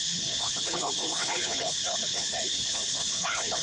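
Loud, steady high-pitched hiss throughout, with people talking in the background.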